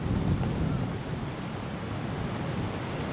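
Steady outdoor ambience on a golf green: a low rumble of wind on the microphone, with no distinct putter strike standing out.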